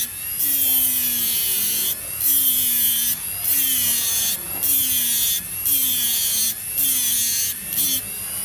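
Small electric rotary grinding tool grinding the metal back of an iPhone 7 home button, in short bursts about once a second, each one dropping a little in pitch, stopping about eight seconds in.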